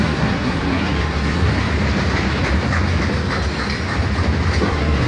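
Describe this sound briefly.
Freight cars of a long mixed manifest train rolling past close by: a steady low rumble and clatter of steel wheels on the rails.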